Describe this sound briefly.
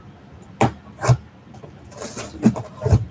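Packing tape on top of a cardboard box being cut and picked open by hand.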